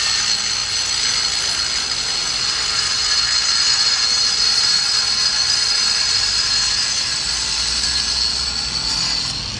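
Handheld angle grinder running steadily with a high whine, its disc cutting into the plaster wall. The sound drops slightly and changes near the end.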